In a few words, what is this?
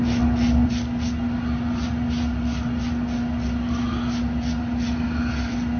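safety razor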